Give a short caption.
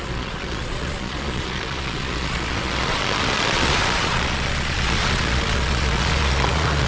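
A Mitsubishi Pajero 4WD driving through a shallow creek crossing.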